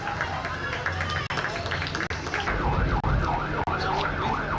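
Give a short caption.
Vehicle siren sounding a fast yelp.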